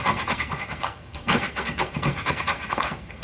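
A coin scraping the coating off a scratch-off lottery ticket in rapid, faint strokes, with a brief pause near the end.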